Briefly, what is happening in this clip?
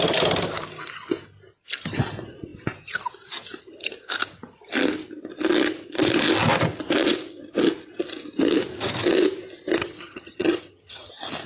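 Thick, fluffy freezer frost being scraped and crunched in irregular strokes.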